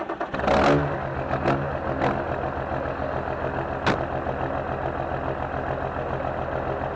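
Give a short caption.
The engine of a 6820 being started.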